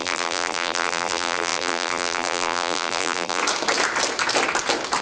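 A small audience applauding with dense clapping that thins out and stops near the end.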